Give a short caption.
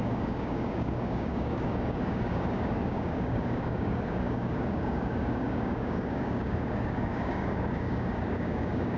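Steady running noise heard inside the passenger car of a 500 Series Shinkansen on the move: a constant rumble with a low hum that does not change throughout.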